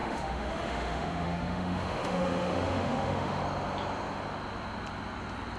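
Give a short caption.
Road traffic passing on the roadway, a steady rush of tyre and engine noise that swells and fades as cars go by.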